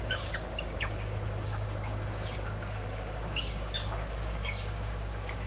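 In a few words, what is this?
water, birds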